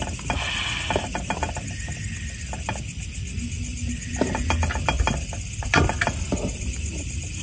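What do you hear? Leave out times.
Light clicks and taps of utensils being handled around a steel wok on a portable gas stove.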